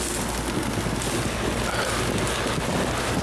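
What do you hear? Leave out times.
Outdoor ambience in falling snow: a steady hiss over a low drone.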